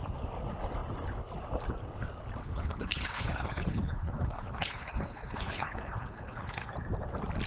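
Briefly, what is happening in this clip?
Water splashing and wind noise on a camera riding on a dog's back as it runs through shallow surf and swims in the sea.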